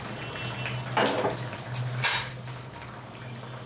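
Thin hilsa fish curry bubbling in a pan, a steady liquid simmer, with a couple of short knocks of utensils against the pan about one and two seconds in.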